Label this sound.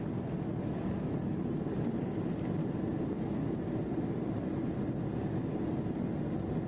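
airliner cabin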